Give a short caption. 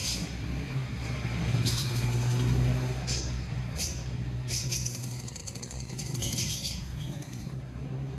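Young lovebirds flapping their wings inside a wire cage and giving repeated short, sharp calls while a hand reaches in to catch them. The cage rattles now and then, and a steady low hum runs underneath.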